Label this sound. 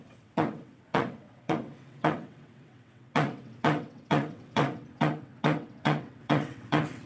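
metal rod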